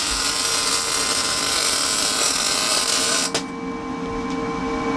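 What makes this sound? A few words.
welder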